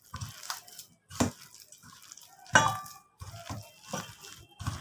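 A hand squishing and mixing a wet flour-and-egg batter in a steel bowl: irregular wet squelches, with one sharper knock against the bowl that rings briefly about two and a half seconds in.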